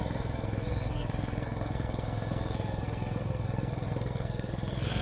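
VST power tiller's single-cylinder diesel engine running steadily, growing slightly louder near the end.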